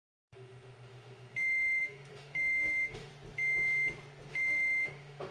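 GE microwave oven humming as it runs, then beeping four times, about once a second, as it signals the end of its cooking cycle. The hum starts about half a second in, after a silent start.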